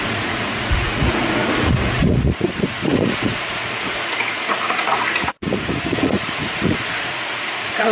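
Steady fan-like hiss of a kitchen's room noise, with scattered soft knocks and clinks of a spoon against a cup and tableware. The sound cuts out for an instant a little past the middle.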